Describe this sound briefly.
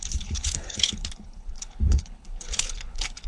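Trad climbing rack of metal carabiners and nuts on a harness jangling and clinking as the climber moves and places protection, with irregular sharp clinks and a few dull knocks.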